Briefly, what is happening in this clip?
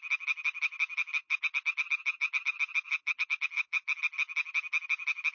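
Male Oriental tree frog (Hyla orientalis) calling with its vocal sac inflated: a long, loud, fast run of sharp croaking pulses, its advertisement call.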